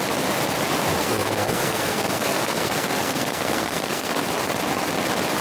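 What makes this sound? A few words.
rain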